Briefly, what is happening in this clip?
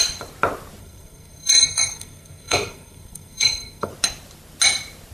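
Metal spoon clinking against a ceramic bowl while stirring food in it: about eight short, bright, ringing clinks at irregular intervals.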